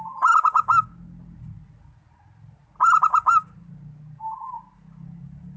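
Zebra dove (perkutut) cooing: two bursts of four or five quick, rolling notes about three seconds apart, followed by a softer single coo.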